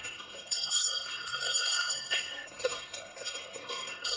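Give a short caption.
Cowbells clanking irregularly on grazing cows.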